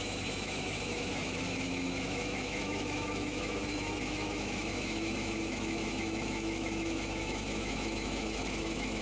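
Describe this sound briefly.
Kitchen towel paper rewinding and embossing machine running: a steady electric-motor hum under a loud hiss of the paper web and rollers.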